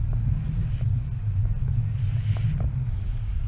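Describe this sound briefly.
Wind buffeting an action camera's microphone as a snowboard rides through powder.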